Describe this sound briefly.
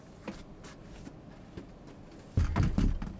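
Handling noises: a run of clicks and knocks.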